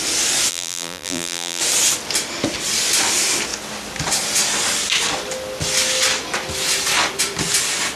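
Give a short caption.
Hands handling and smoothing the plastic protective film over a large diamond painting canvas.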